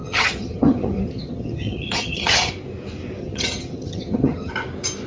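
A metal spoon clinking and scraping against a small dish of sambal: one sharp clink about a second in and another about four seconds later, with short scraping sounds between.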